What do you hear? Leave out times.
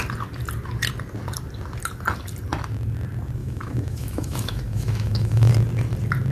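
Close-up chewing of a mouthful of soft red clay paste.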